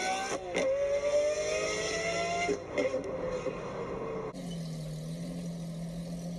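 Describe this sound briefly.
Lamborghini supercar accelerating hard in a tunnel.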